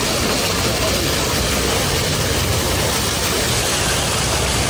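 Steady rushing hiss of water jets spraying up into a water-ride channel, with no separate splashes or knocks.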